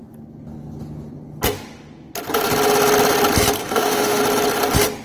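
Juki LK-1900-series computerised button sewing machine running a button-stitch cycle, sewing a button onto fabric. A click about one and a half seconds in, then a fast, even run of stitching for about two and a half seconds with a brief break partway, ending in a click.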